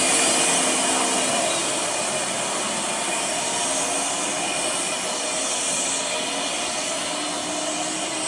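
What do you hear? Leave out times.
Heavy vehicles labouring up a steep hairpin climb, their diesel engines heard under a steady rushing hiss.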